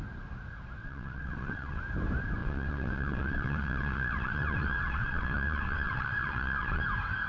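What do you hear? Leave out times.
Subaru WRX's turbocharged flat-four (boxer) engine through an aftermarket ETS cat-back exhaust in a drive-by: the car rushes past.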